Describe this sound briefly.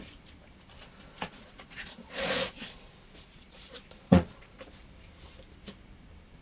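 Heavy homemade steel machine vise being handled and turned over on a workbench: a few sharp metal clunks.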